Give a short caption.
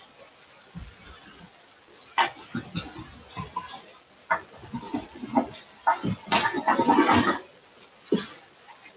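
Rub-on furniture transfer being rubbed down onto a wooden board with a small tool: scattered scratching and rubbing noises with a few sharp clicks.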